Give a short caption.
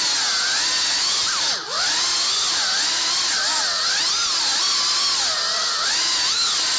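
FPV quadcopter's motors and propellers whining loudly, the pitch rising and falling constantly as the throttle changes.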